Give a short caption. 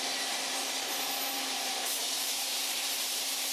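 Steady din of a row of CNC machining centres running.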